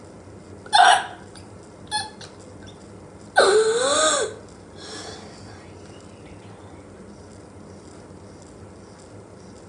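A person's voice, without words: a short, sharp vocal sound about a second in, a fainter one a second later, then a wordless vocal sound of about a second whose pitch slides up and down.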